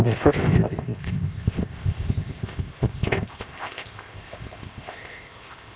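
A Boxer/Basset Hound mix dog paddling and splashing through pond water, the splashes growing fainter as it swims away.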